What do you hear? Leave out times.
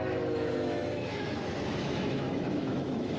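CN freight train locomotive horn.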